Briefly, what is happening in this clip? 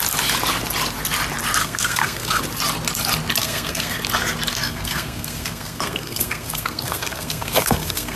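Golden retriever puppy licking dog ice cream from a small paper cup: a faint, quick run of small licking and mouth clicks.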